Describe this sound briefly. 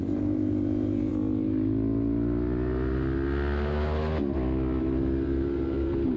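Suzuki DR-Z400SM's single-cylinder four-stroke engine and exhaust running under way, heard from on board.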